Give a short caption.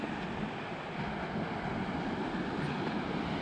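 Small waves breaking and washing up the shallow sandy shore: a steady rushing of surf.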